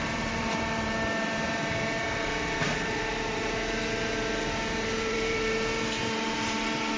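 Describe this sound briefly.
Hydraulic cardboard baler running: its electric motor and hydraulic pump give a steady hum with a whine.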